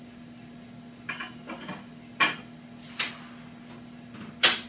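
A handful of sharp clicks and clunks, the loudest near the end, as an X-ray image receptor is released and slid out of an upright wall bucky's tray, over a steady low hum.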